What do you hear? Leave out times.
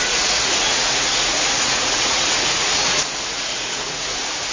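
Steady rushing noise of falling water, like a waterfall in the exhibit.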